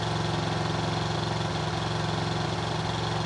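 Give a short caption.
Flexwing microlight trike's engine idling steadily while the aircraft stands still, with the propeller turning.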